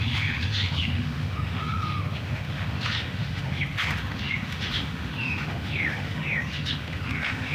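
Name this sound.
birds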